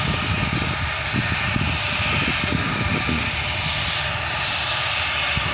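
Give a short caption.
Airbus A319 jet engines running on the runway.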